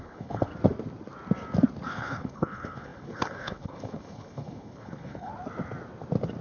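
A loose horse's hooves striking a sand arena surface as it canters, an irregular run of hoofbeats. A short series of pitched calls comes about two seconds in.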